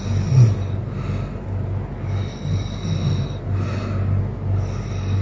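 A sleeping man snoring steadily in a low, rhythmic rumble, with louder snorts about half a second in and again near the end.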